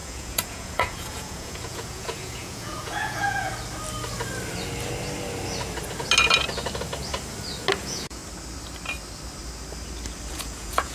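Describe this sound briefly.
Knife chopping through raw frogs on a wooden chopping board: sharp single strikes.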